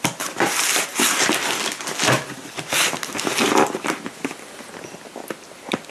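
Cardboard shipping box being handled on a tabletop: rustling and scraping of cardboard and packing tape, with several sharp knocks. It goes quieter from about four seconds in.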